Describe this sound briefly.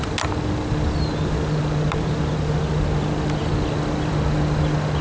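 Steady low drone of a distant Airbus A330-223 jetliner's engines passing overhead.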